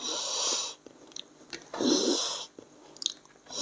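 Heavy, hissing breaths through the mouth, three of them about two seconds apart, as a person eating spicy food blows against the heat. Short wet chewing clicks come in between.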